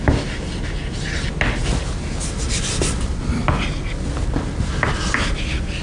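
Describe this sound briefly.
Chalk writing on a chalkboard: irregular taps and short scratches as each letter is stroked out, over a steady low room hum.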